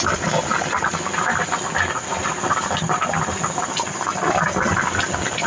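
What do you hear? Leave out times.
Soft, irregular crackling and popping from a pot of rice cooking on the boil.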